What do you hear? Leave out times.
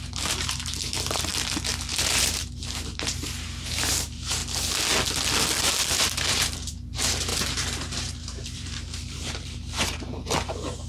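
Paper and plastic packaging crinkling and rustling as a rolled diamond painting canvas is unwrapped and slid out of its sleeve. The handling comes in irregular bursts.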